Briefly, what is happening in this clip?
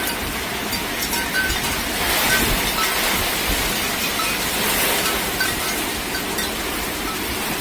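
Heavy thunderstorm rain pouring down steadily, swelling louder in a couple of gusts. A hanging metal tube wind chime rings with scattered soft high notes.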